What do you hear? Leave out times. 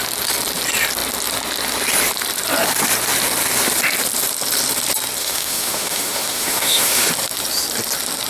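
Butter sizzling in a cast-iron skillet over charcoal.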